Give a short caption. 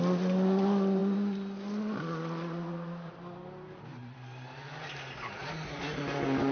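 Rally cars passing one after another at speed on gravel stages. The first is a Mitsubishi Lancer Evolution pulling away. Each engine revs high and drops in pitch in steps at gear changes or lifts, rising again as the next car approaches, with tyre and gravel noise.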